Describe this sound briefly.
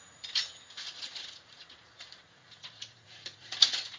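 Metal hand tools and sockets clinking and rattling as they are handled, a scattered series of sharp clicks and clinks.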